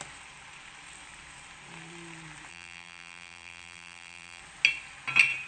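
Water with sago pearls boiling hard in an enamelled cast-iron pot: a steady bubbling hiss. Two sharp clinks come near the end.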